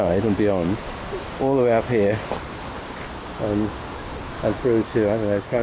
Efford Walk Two: Why Efford is called Efford - Why Efford is called Efford